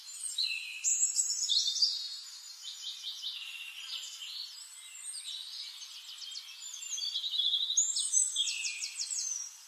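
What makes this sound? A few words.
bird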